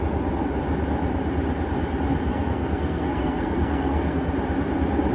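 Steady rumble and hum inside a BART train car as it runs along the track.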